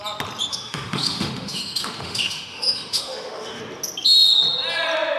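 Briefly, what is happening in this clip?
Sounds of a basketball game in a gym hall: sneakers squeak in short high chirps on the hardwood court.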